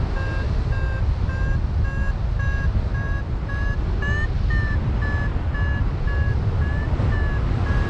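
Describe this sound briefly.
Wind buffeting the microphone in heavy gusts.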